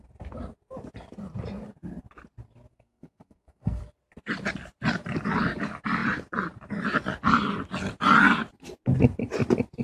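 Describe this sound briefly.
Dalmatian puppies about six weeks old growling at each other in play. Scattered small noises come first.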